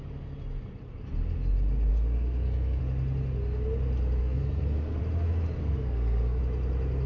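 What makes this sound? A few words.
bus engine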